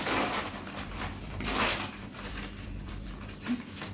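Sheets of newspaper rustling and crinkling as they are folded and smoothed by hand, with a louder rustle at the start and another a little under two seconds in.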